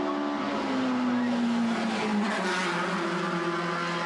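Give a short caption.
Hillclimb race car engine at high revs.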